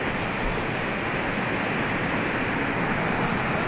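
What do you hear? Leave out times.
A small waterfall rushing over rock ledges into a creek.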